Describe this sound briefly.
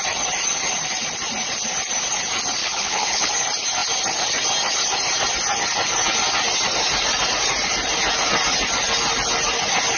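Horizontal band sawmill's blade cutting lengthwise through a large log: a steady high hiss with a faint steady whine under it.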